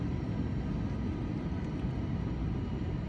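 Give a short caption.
Steady cabin noise of an Airbus A321 on final approach, heard from inside the cabin: a low, even rumble of the jet engines and airflow, with a faint steady whine above it.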